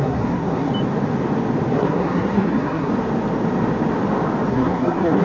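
Steady tyre road noise heard inside a moving Toyota Corolla Touring Hybrid on Bridgestone Regno tyres, with the driver's window open a couple of centimetres. It is the noise of the tyres on the road surface, not wind noise off the body. A faint tick comes about midway.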